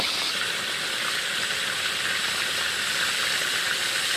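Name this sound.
frying pan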